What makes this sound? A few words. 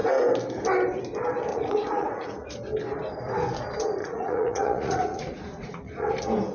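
dog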